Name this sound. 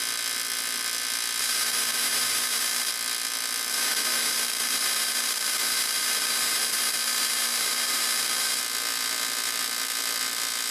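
TIG welder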